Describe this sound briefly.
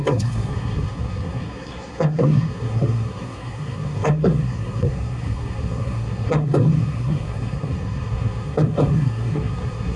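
Roller coaster train being hauled up a chain lift hill, heard from the front seat.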